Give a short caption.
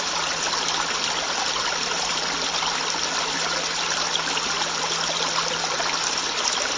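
Small shallow creek running and trickling over rocks and pebbles, a steady, unbroken babble of water.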